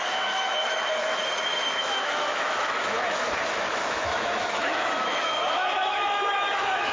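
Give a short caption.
Futsal game sounds in a large sports hall: the ball being kicked and bouncing on the wooden floor, with players' voices calling out, all echoing in the hall.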